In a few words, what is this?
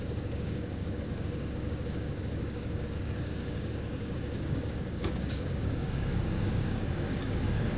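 vehicle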